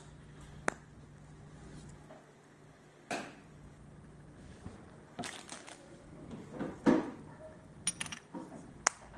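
Irregular metal clicks and knocks from a Serkisof pocket watch's steel case being handled and its snap-on case back pressed shut, the loudest knock about two thirds of the way in and a sharp snap just before the end.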